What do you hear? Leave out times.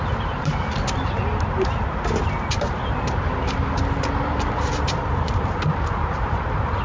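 Basketball bouncing on asphalt and striking a portable hoop's backboard and rim: sharp thuds at irregular intervals. Wind rumbles steadily on the microphone.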